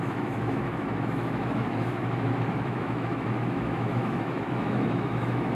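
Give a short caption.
Steady low hum with a hiss of background noise, unchanging throughout.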